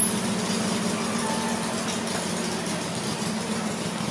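A steady low mechanical hum, unchanging, like a motor or engine running.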